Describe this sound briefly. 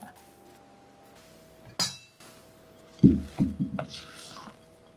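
Silicone spatula folding thick genoise batter in a glass mixing bowl.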